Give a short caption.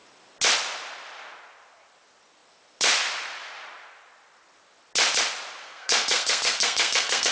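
Semi-automatic gunfire.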